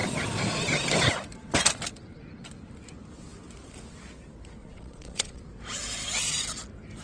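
Axial Wraith RC rock crawler's Fusion 1800 brushless motor and geared drivetrain whining hard under load on a steep rock climb for about two seconds, then cutting off. A couple of sharp knocks follow as the truck rolls over onto its roof, and a shorter burst of motor noise comes near the end.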